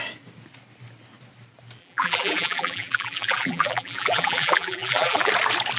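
A carp splashing hard at the water's surface as it is let go into the lake from the hands, beginning about one and a half seconds in and going on in a quick run of slaps and sloshes.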